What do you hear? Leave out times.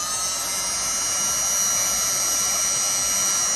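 Handheld electric heat gun running.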